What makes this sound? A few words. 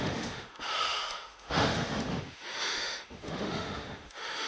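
breathing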